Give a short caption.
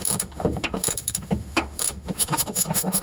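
Socket wrench ratcheting with a half-inch socket, a quick run of clicks as the nut on the truck's old rear bump stop is backed off.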